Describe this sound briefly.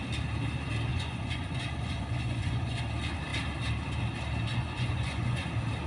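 New Holland 1545 combine harvester running steadily as it cuts rice.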